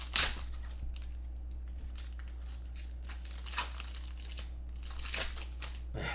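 Shiny trading-card pack wrappers crinkling and tearing as packs are ripped open and the cards pulled out, in short bursts about half a dozen times, over a low steady hum.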